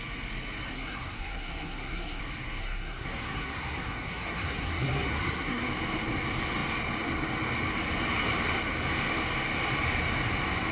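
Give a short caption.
Wind and aircraft noise on a skydiver's helmet camera. First the steady rush of the jump plane's engine and slipstream at the open door, growing slowly louder.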